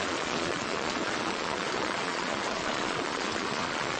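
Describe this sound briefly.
River water rushing over rocks in a shallow rapid close by, a steady full rush.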